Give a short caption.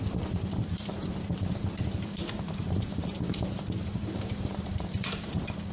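Wood fire crackling in a fireplace: irregular pops and snaps from the burning logs over a low, steady rumble.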